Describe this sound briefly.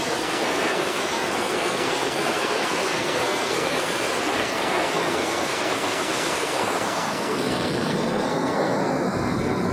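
F-35C's Pratt & Whitney F135 jet engine running up on a carrier catapult.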